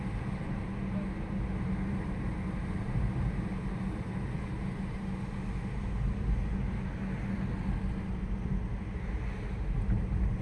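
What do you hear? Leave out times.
Car in motion heard from inside the cabin.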